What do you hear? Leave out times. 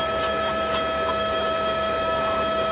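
Steady mechanical hum with a high whine held on one pitch, unchanging throughout.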